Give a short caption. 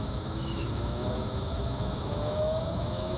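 Steady, high-pitched drone of a cicada chorus in the trees.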